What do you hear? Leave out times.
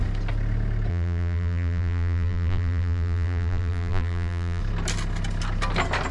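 John Deere 50ZTS mini excavator's diesel engine running steadily while backfilling dirt.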